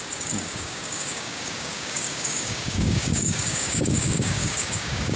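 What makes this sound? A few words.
insects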